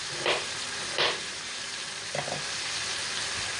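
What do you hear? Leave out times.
Food sizzling in a frying pan with a steady hiss while a utensil stirs it, knocking sharply against the pan many times in quick runs.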